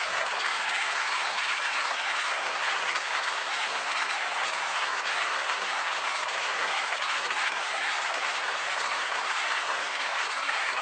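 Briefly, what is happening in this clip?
Steady, unbroken rushing noise of an open-cockpit aircraft in flight: airflow and engine noise blended into an even hiss.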